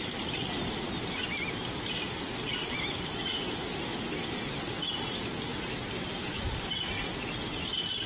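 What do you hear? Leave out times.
Wild birds calling over a steady outdoor background, with scattered high chirps.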